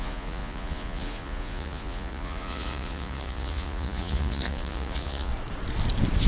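Handling noise on a handheld phone microphone: a low rumble with scattered light clicks and rustles, swelling about six seconds in.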